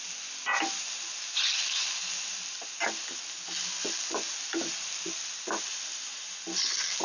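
Ribeye steak searing in hot oil in a pan: a steady sizzle with scattered sharp pops and crackles. The sizzle flares louder once garlic cloves drop into the oil about half a second in.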